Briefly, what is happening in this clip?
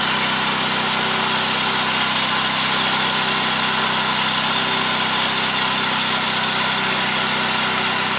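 Honda riding lawn tractor's two-cylinder liquid-cooled engine running steadily as the tractor drives along, a constant even engine note.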